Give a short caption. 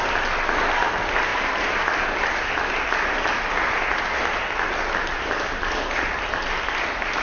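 Audience applauding.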